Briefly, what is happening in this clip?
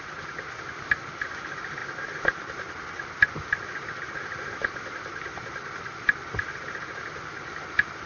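Creek water heard through a submerged camera.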